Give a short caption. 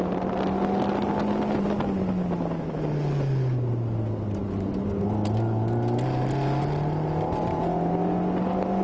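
Car engine heard from inside the cabin, driven hard on an autocross run. The revs climb and fall again and again as the car accelerates and slows between the cones.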